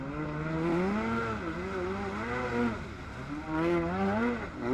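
Jet ski engine revving up and down as the throttle is worked, its pitch rising and falling over and over while the craft pushes through shallow floodwater and mud.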